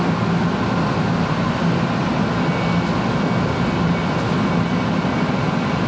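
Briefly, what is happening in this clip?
Electric commuter train running, heard from inside the passenger car: a steady rumble and hum.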